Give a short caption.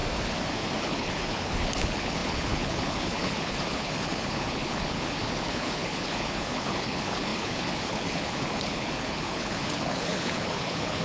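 Steady rushing noise, like flowing water.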